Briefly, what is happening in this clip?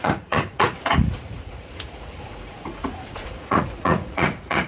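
A wooden mallet striking a carving chisel into a wooden board.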